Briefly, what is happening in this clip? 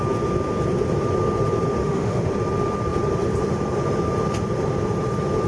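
Airliner cabin noise during descent: a steady roar of the jet engines and rushing air, with a constant thin high tone above it.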